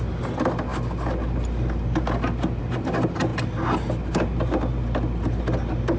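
Hands working among cables behind a computer, plugging in a Koala Pad cartridge: scattered plastic clicks and knocks with cable rustling, over a steady low hum.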